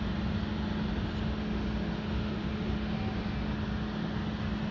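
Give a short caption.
Running noise inside a DART light rail car moving along the track: a steady rush of wheel and track noise with a steady low hum.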